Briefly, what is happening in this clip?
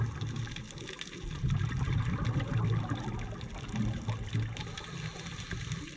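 Water noise picked up by an underwater camera.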